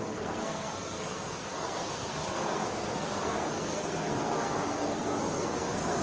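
Sea surf washing against the rocks of a jetty, a steady rush of noise with wind on the microphone, growing a little louder over the last few seconds.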